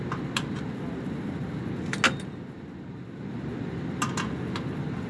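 Sharp metallic clinks and clicks from sheet-metal ductwork and its latch being handled, the loudest a bit under two and a half seconds in and a few more near the end, over a steady low rumble.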